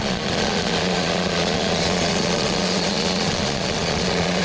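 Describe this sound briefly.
Powered parachute's engine and propeller running steadily at climb power, a constant drone whose pitch sags slightly over the climb.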